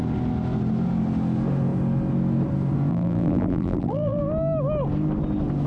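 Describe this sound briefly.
Boat outboard motor running steadily under way, with wind on the microphone and rushing water.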